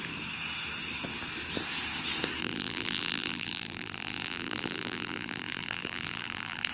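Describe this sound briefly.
Steady high-pitched chorus of insects in the fields, a continuous even trill, with a few faint clicks here and there.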